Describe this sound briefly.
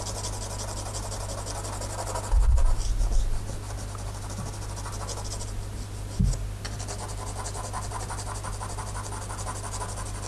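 Colored pencil and pastel scratching across paper in repeated shading strokes, coming in spells with short pauses. A steady low hum runs underneath, and there are a few brief knocks.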